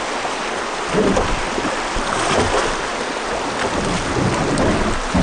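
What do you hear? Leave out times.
Rushing river water around a drift boat, with the splash of oars dipping as the rower pulls.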